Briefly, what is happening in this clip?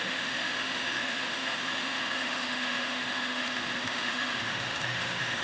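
CNC-converted Grizzly G0704 benchtop mill running a program: the spindle turns a quarter-inch end mill at just over 1,000 RPM, cutting polycarbonate.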